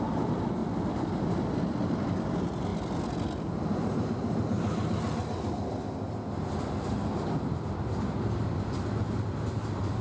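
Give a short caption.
BNSF diesel freight locomotives passing close below, their engines humming steadily.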